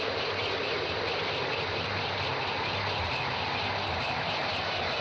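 Loud, steady wash of dense noise that fills the lows and mids evenly, with no beat or pauses, like a jet engine.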